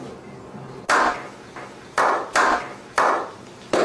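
Slow hand clapping by a small group: single sharp claps with a short echo, about a second apart at first and coming faster near the end, the start of a slow clap.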